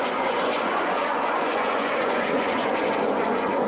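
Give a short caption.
BAE Hawk T1 jets flying past in formation, the loud, steady noise of their Adour turbofan engines.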